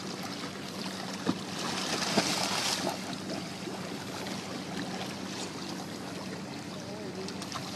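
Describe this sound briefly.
Water splashing and sloshing against a boat's hull as a large tarpon is held alongside to revive it, over a steady low hum.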